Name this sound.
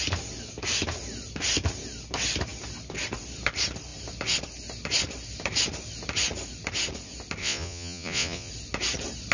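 air pump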